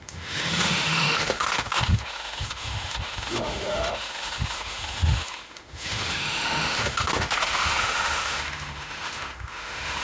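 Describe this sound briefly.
Toy RC car's small electric motor whirring as it drives and jumps, with a few sharp knocks and some heavy low thumps.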